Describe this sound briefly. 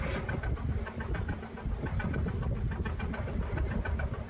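Gouge cutting into wood spinning on a lathe, giving a steady, pitched scraping whine.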